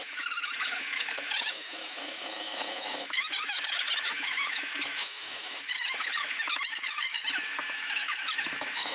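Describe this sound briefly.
Large angle grinder with a 100-grit wet polishing pad running on a Fantasy Brown stone countertop seam. It whines at a high pitch with a gritty scraping as the pad grinds down a crown in the stone.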